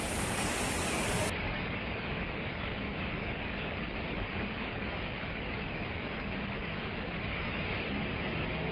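White water rushing over a rocky cascade close by, a loud, steady rushing hiss. The sharpest part of the hiss drops away for most of the middle and comes back near the end.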